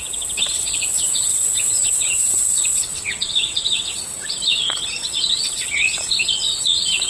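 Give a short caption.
Steady high-pitched insect chirring that cuts in and out abruptly several times, with many short bird chirps over it and a low rumble now and then.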